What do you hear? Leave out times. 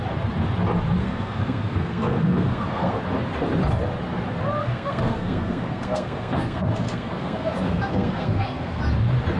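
Carriage of the Scenic Railway, a steep cable-hauled incline railway, rumbling and clacking down its track, with frequent irregular clicks over a steady low rumble. Passengers' voices run underneath.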